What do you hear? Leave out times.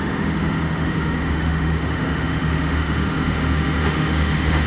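Northern Class 158 diesel multiple unit running past on its underfloor diesel engines: a steady engine drone that builds as the train draws level and eases as it pulls away.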